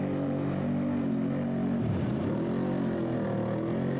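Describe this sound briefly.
Engine of a lifted monster ATV revving hard as it churns through deep mud, its pitch rising and dipping again and again with the throttle.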